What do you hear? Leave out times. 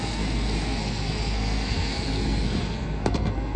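Commercial package air-conditioning unit running with a steady low hum from its fans and compressors.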